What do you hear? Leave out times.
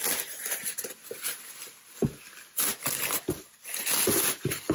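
Plastic wrapping crinkling and rustling in irregular bursts as plastic-wrapped chair parts are handled and lifted out of a cardboard box, with a few light knocks.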